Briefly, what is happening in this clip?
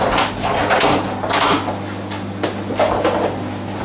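Irregular knocks and clunks from a hallway's front door being handled and footsteps on the floor, over a steady low hum.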